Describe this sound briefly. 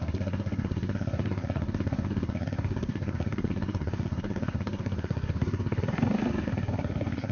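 Vespa GTS 300 HPE's single-cylinder four-stroke engine idling through a Scorpion Red Power aftermarket silencer.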